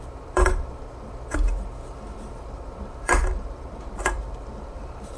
Sound effects > Objects / House appliances
OBJCont-Blue Snowball Microphone Aluminum Can, Pick Up, Put Down Nicholas Judy TDC
An aluminum can picking up and putting down.
aluminum, Blue-brand, foley, put-down